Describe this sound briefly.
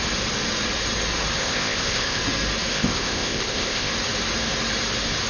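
Laser cutter and its extraction fan running: a steady whooshing noise over a low hum.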